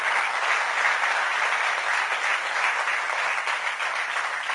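Audience applauding: dense, steady clapping that holds throughout and thins slightly near the end.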